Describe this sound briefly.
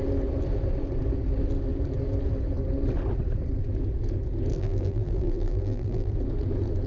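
Mountain bike being ridden hard, heard from a camera mounted on the rider or bike: steady wind and tyre rumble on the microphone, with scattered rattles and clicks from the bike over rough ground.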